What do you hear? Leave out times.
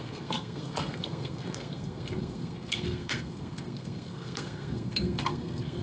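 A metal fork clinking and scraping in a glass bowl while smoked turkey wing meat is pulled apart with the fork and fingers, with soft wet handling sounds of the meat and cabbage. Short sharp clicks come at irregular intervals throughout.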